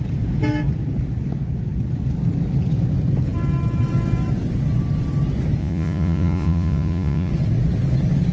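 Busy road traffic with a steady rumble of engines. Vehicle horns honk over it: a short toot about half a second in, a longer honk about three and a half seconds in, and another a couple of seconds later.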